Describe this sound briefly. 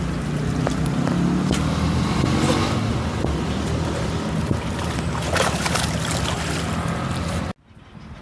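A steady low motor hum runs on.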